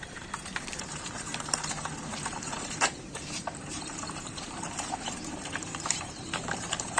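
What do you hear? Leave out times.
Wooden wheels of a small homemade toy tractor and brick-loaded wooden trolley rolling over rough concrete, with scattered clicks and knocks.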